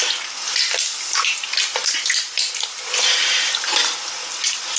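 Spoon stirring a thick bean stew in a large stainless steel stockpot, with irregular knocks and clicks against the pot's sides and bottom and a longer scrape about three seconds in.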